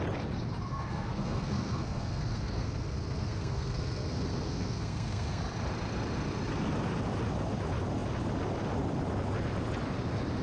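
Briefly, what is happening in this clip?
Race kart engine running hard at racing speed, heard onboard with wind on the microphone.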